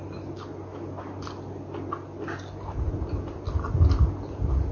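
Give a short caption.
Close-up mouth sounds of a person eating by hand.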